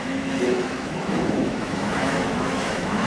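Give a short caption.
Racing snowmobiles on a snocross track, their engines revving with the pitch rising and falling several times over a steady haze of track noise.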